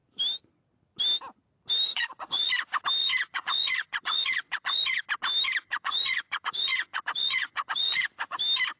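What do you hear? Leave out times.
Gray francolin calling.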